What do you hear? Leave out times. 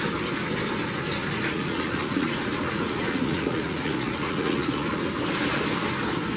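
Bathtub faucet running, water gushing steadily into the tub as it fills with clean water.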